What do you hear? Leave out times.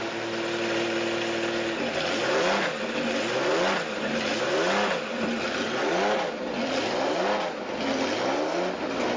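Ferrari 512 BB LM's flat-12 engine, with the car standing still, idling and being blipped. There are three runs of quick throttle blips, each pitch rising and falling.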